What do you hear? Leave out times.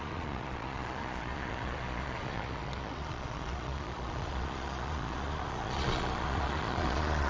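Steady city street traffic rumble.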